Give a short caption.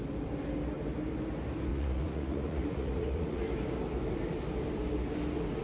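Paris Métro MF77 train pulling out of the station.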